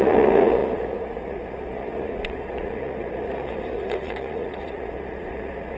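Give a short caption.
The engine of an off-road vehicle runs steadily along a dirt trail.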